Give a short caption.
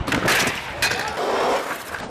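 Kick scooter rolling over concrete, the small hard wheels running with a steady gritty noise, broken by several sharp clacks of the deck and wheels striking the ground.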